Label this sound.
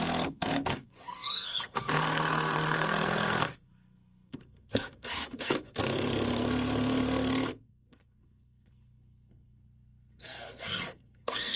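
power saw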